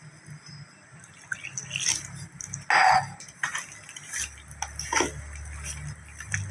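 Steel spoon scraping and knocking against a stainless steel bowl as wheat flour and water are stirred into a wet batter. The scrapes and knocks come at irregular intervals, and the loudest knock is about three seconds in.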